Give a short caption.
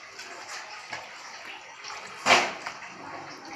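Knife cutting wet goat intestine on a plastic cutting board: faint soft cuts, taps and scrapes.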